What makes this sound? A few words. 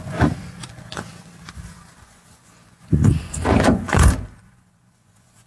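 car door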